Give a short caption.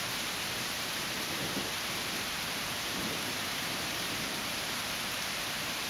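Thunderstorm: steady rain hissing throughout, with several low rolls of thunder.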